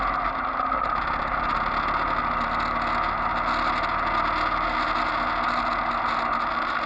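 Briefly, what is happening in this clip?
Riding noise from a moving motorcycle: a steady rush of wind and road with the engine running underneath, its pitch rising and falling with the throttle.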